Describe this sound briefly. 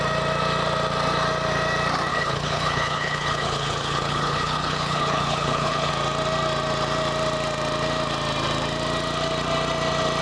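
Walk-behind tractor's engine running steadily as it drives a Berta rotary plow through the soil.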